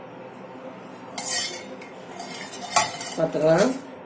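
Metal cookware clattering: two short clanks, one a little over a second in and another about three seconds in.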